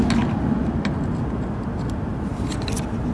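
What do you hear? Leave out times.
Open-end wrench working the nut on a motorcycle battery cable terminal: a few light, scattered metallic ticks.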